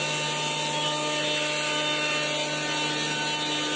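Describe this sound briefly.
Electric-motor, V-belt-driven beater pulverizer for grinding turmeric switched on.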